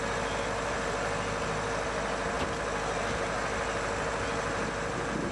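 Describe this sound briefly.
A truck-mounted engine running steadily with a constant hum.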